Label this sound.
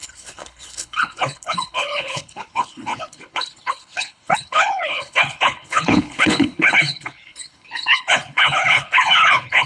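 dog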